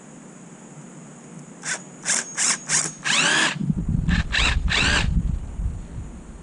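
Lag bolts being tightened into a wooden stair rail with a hand-held tool: about seven short bursts over three and a half seconds, starting about one and a half seconds in, with low rumbling from handling the rail in the middle.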